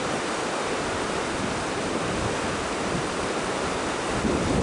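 Steady rush of a mountain river flowing beneath a footbridge, with wind buffeting the microphone in low gusts near the end.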